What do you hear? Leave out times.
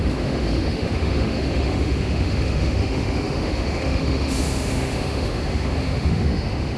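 City street traffic passing on the avenue.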